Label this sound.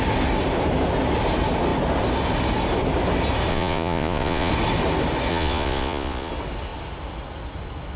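passenger train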